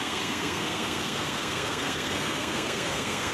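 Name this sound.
water flow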